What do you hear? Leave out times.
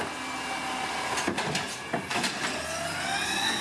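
LNG Peterbilt 320 garbage truck with an Amrep automated side-loader arm emptying a green-waste cart, with repeated clanks and knocks over a hydraulic whine.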